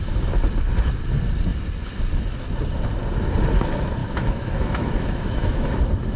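Wind buffeting the microphone and water washing around a small boat at sea, an even rushing noise heaviest in the lows, with a few faint ticks scattered through it.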